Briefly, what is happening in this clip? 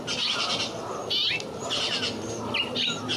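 Small songbirds chirping and calling: bursts of quick, high chirps and short whistled notes with brief pauses between them.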